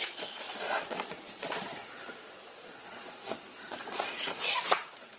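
Cardboard packaging handled: a white cardboard box slid out of its printed cardboard sleeve, with rubbing, scraping and small knocks, the loudest scrape about four and a half seconds in.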